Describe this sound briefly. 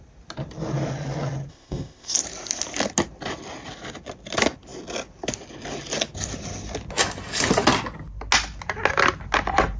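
Toy packaging being torn open and handled: two tearing strokes.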